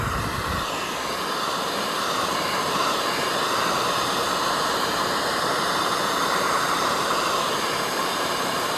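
Bernzomatic MAP-Pro propane-style hand torch burning with a steady hiss, its flame held on a jumper cable until the insulation catches fire.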